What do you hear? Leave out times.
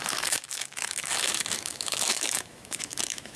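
Newspaper rustling and crinkling under working hands, with scattered light clicks and taps of small hand tools being handled.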